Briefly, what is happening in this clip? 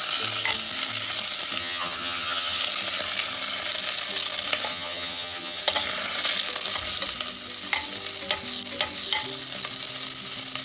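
Chicken pieces and chicken fat sizzling steadily in a hot stainless steel pot as the fat renders out, with scattered clicks and scrapes of a metal spoon against the pot.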